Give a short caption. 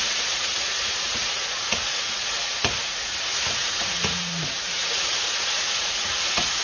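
Thin slices of marinated pork sizzling in a hot frying pan as a wooden spatula stirs them. Irregular clicks and scrapes of the spatula against the pan sound over a steady hiss.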